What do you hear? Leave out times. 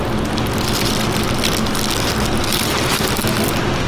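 Paper wrapper and thin plastic glove crinkling and rustling in short, scattered bursts as a gloved hand handles a stacked toast, over a steady low hum.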